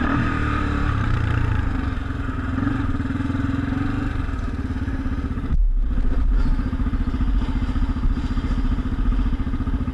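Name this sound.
ATV engine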